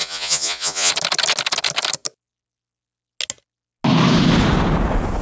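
Rapid typing on a computer keyboard for about two and a half seconds, a pause, then a quick double click. About three and a half seconds in, a sudden loud rush of noise sets in and carries on.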